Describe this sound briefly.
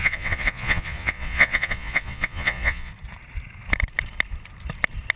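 Downhill mountain bike ridden fast over a rocky dirt trail: constant rattling and clattering from the bike over the bumps, with tyre noise and heavy wind rumble on the chest-mounted camera's microphone.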